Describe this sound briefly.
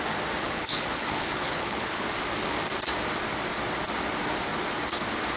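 Boiled crawfish being peeled by hand in plastic gloves: sharp cracks of shell and crinkling plastic over a steady hiss.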